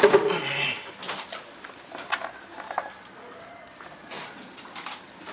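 Sliced onions being handled and separated into rings on a large metal tray: light clicks and taps against the metal, busiest in the first second and sparser after.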